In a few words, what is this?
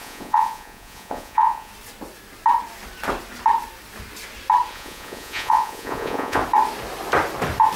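ping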